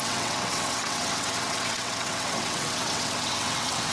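Rice frying in hot oil in a frying pan, sizzling steadily as diced carrots and green pepper are tipped in and stirred with a wooden spatula, with a couple of light taps.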